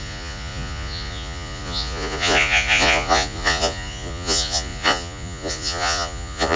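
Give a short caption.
Steel spoon clinking and scraping against a stainless-steel pot as boiling milk tea is stirred.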